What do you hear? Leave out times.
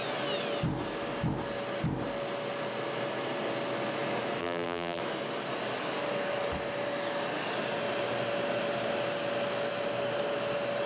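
Shop dust extractor (vacuum) running steadily, switched on automatically by a power tool's trigger.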